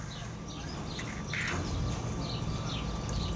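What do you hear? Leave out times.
Outdoor street ambience: small birds chirping repeatedly over a low steady rumble.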